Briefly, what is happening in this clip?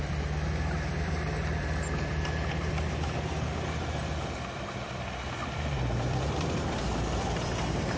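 Komatsu D20A small crawler dozer's diesel engine running steadily while it pushes dirt.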